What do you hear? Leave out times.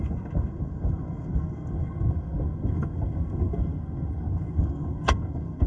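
Steady low rumble of road and engine noise inside a moving car's cabin, with a few sharp clicks.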